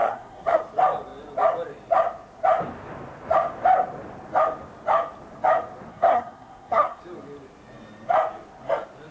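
A dog barking over and over, about two barks a second with short breaks, falling quiet near the end. This is barking set off by artillery shelling.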